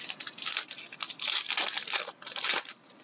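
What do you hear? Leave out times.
Hockey trading cards and their pack wrapper being handled at a table.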